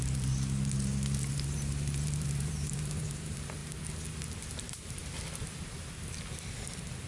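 Wood fire crackling under a flat stone slab, with a steady hiss and sizzle from liquid on the hot stone and many sharp pops. A low hum fades out over the first three seconds.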